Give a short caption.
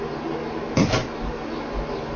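Metalworking on thin sheet steel during stick-welding work.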